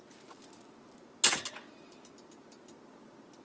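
A sudden sharp clatter of small hard objects about one and a half seconds in, dying away quickly, with light rustling before it and a few faint clicks after.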